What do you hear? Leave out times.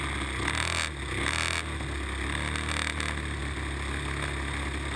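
RC Cub model airplane's engine idling on the ground, heard from inside the fuselage.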